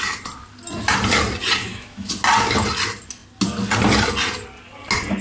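A metal spoon scraping and knocking against a metal pot as it stirs a thick potato curry, in about five separate strokes.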